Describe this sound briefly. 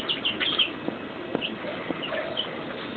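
Young chickens peeping faintly while they forage: many short, high chirps scattered irregularly throughout.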